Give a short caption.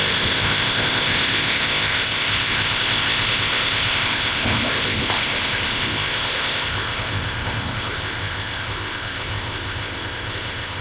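Passenger coaches of an arriving train rolling past, the wheels clicking over rail joints.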